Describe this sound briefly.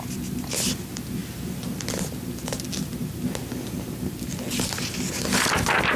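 Pages of a thick glossy magazine being handled and turned: soft paper rustles and small clicks.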